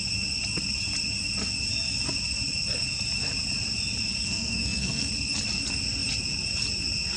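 Steady, high-pitched chorus of insects buzzing without a break, over a low rumbling background with a few faint clicks.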